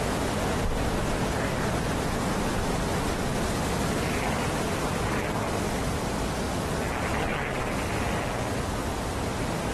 Tempelhof, Berlin, Deutschland - former shooting range, wind, kite
at a former shooting range, under a tree, wind and a kite, some birds
(SD702, S502ORTF)
Berlin, Germany, 1 May 2017, 12:40